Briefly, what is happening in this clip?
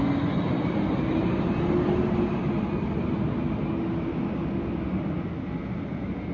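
Tiller aerial ladder fire truck's diesel engine running steadily.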